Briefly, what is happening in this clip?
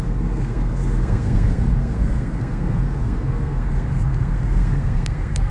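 Cabin noise inside a moving 2020 Hyundai Elantra: a steady low rumble of engine and tyres on the road.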